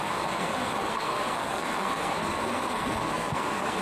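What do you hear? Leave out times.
Steady rush of flowing stream water.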